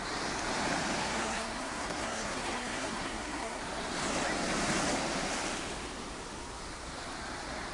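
Ocean surf breaking on a sandy beach: a steady wash of waves that swells about half a second in and again around three and a half to five and a half seconds in, then eases off.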